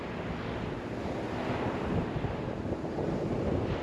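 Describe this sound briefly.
Wind rushing over the camera microphone on a moving BMW R 1150 RS, with the bike's boxer-twin engine running underneath.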